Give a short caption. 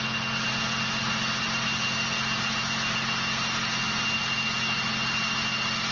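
Rolls-Royce Tyne turboprop engines of a Vickers Vanguard (Merchantman) airliner running steadily: a high steady whine over a low drone and rushing noise.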